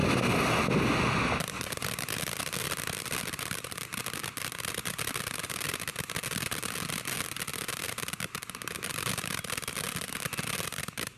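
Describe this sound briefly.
TNT Pyro Fan fountain firework.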